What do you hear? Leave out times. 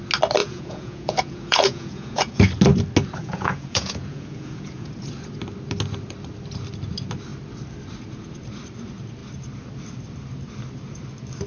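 Finish being sprayed onto wooden box parts in two long hissing bursts.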